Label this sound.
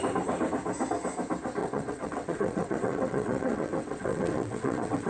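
washing machine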